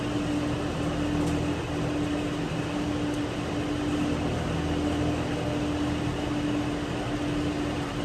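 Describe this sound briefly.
Steady hum of a quiet casino floor: ventilation and machine noise with one constant low tone running through it, and a few faint ticks.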